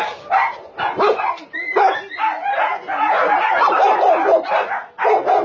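Many dogs barking at once in overlapping, repeated barks, with a high yelp about one and a half seconds in.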